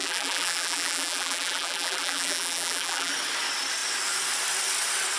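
OO gauge model train, an Airfix 4F Fowler locomotive hauling vintage Tri-ang Pullman coaches, running steadily round the track with a loud, even rumble of motor and wheels on the rails. The noise comes from the old Tri-ang wheels: deep flanges and wheel gauging that has closed up too narrow.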